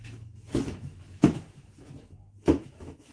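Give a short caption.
A knife cutting the packing tape on a cardboard box.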